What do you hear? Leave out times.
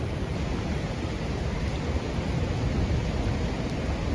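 Steady, deep rushing of a swollen, muddy river running high in flood after heavy rain.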